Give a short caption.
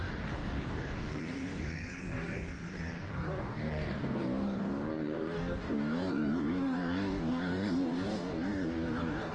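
TM Racing 250 motocross bike's engine under race load, heard from the bike itself. It revs up and drops back again and again as the rider accelerates, shifts and backs off along the dirt track.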